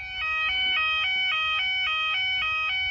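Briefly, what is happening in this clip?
British level crossing two-tone yodel alarm, rapidly alternating between two pitches to warn that the barriers are lowering for a train.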